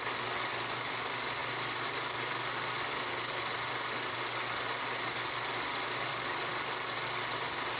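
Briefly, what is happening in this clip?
A steady, unchanging mechanical drone: a low hum under an even hiss, with no breaks or changes.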